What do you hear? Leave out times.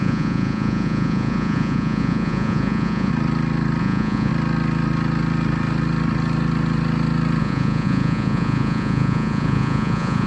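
Old rototiller's Briggs & Stratton engine running steadily as the machine tills soil.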